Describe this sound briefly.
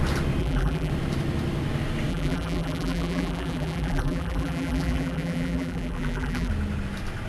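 Mercedes-Benz Citaro city bus engine running.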